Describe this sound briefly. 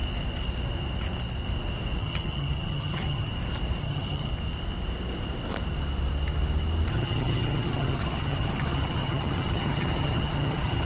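Night insects trilling steadily and high-pitched over a constant low rumble of city traffic.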